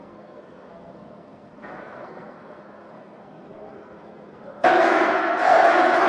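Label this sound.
crowd clapping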